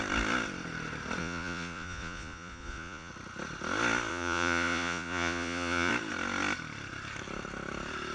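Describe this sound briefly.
Honda CRF450 dirt bike's single-cylinder four-stroke engine revving hard and backing off again and again as the rider accelerates and slows along a rough dirt trail.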